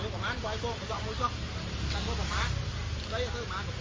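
Steady low rumble of city street traffic, with indistinct voices of people talking in the background.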